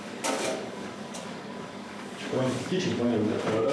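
A brief handling noise about half a second in, then indistinct speech from about two and a half seconds in.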